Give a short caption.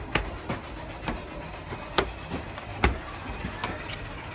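Footsteps on a wooden deck: shoes knocking on the boards at an uneven walking pace over a steady high hiss.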